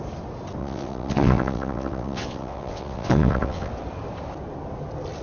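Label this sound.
thrown knife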